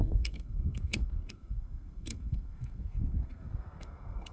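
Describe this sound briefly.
Scattered light clicks and taps, about eight in all, as a hand presses and works at the cover of a car audio amplifier, over a steady low rumble.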